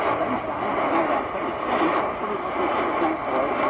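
Medium-wave AM broadcast on 1540 kHz playing through the Qodosen DX-286 portable radio's small speaker: indistinct, muffled speech buried in steady static from a weak station.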